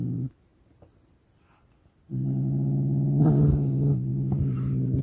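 Kitten growling low and steadily through a piece of raw meat held in its mouth, guarding the food. Two long growls with a pause of about two seconds between them; the second rises briefly in pitch partway through.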